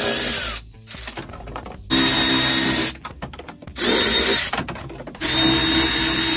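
Power drill/driver running in four short bursts of about a second each, backing out the bolts on a truck's steering column cover.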